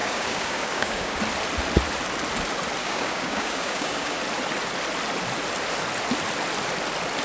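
River water rushing steadily over shallow riffles, an even unbroken wash, with one light knock about two seconds in.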